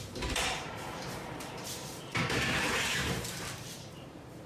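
Oven door and baking tray being handled: a single knock about half a second in, then a scraping slide of about a second, fading, as the tray goes back into the oven.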